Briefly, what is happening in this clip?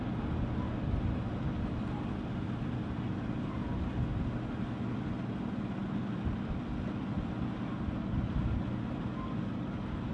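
Diesel engines of a Terex Finlay 883+ mobile screener and a New Holland Kobelco E305C excavator running steadily as the screener is loaded with limestone.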